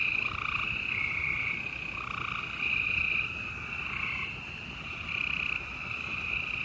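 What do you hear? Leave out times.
Chorus of gray treefrogs: overlapping trilled calls from several males, almost without a break.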